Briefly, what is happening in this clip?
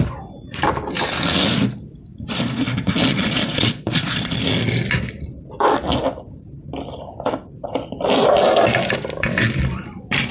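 Die-cast Disney Pixar Cars toy cars pushed by hand across a tabletop: short repeated bursts of wheels rolling and scraping on the surface, with a few sharp clicks as a car is set down or knocked.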